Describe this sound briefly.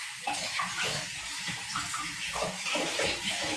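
Water running steadily from a kitchen tap, splashing irregularly into the sink.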